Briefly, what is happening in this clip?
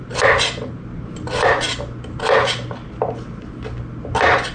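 Kitchen knife chopping sweet potatoes into chunks on a wooden cutting board.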